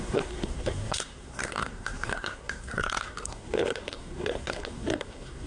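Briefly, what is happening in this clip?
Close-miked biting and chewing of hard white sticks: sharp, irregular crunches and snaps as pieces break off and are chewed.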